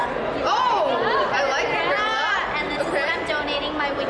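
Several people talking over one another in lively, unclear chatter, the voices swooping widely up and down in pitch.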